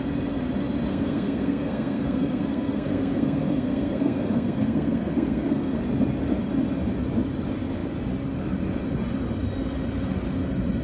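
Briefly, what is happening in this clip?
Freight train of tank cars and covered hopper cars rolling past: a steady, loud rumble of steel wheels on rail.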